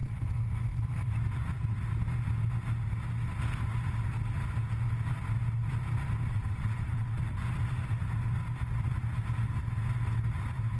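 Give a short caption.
Vehicle driving steadily along a road, heard from a camera mounted low on its outside: a loud, even low rumble that holds the same pace throughout.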